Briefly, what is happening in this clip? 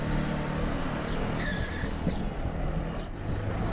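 A vehicle's engine running on the move under loud road and wind noise.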